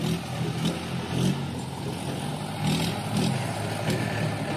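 Diesel engine of a JCB backhoe loader running under load while it digs soil, its pitch rising and falling in repeated surges.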